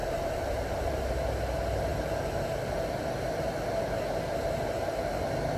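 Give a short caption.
Electric hair dryer running, a steady rush of air with a steady mid-pitched whine, blowing to dry a wet bird's feathers.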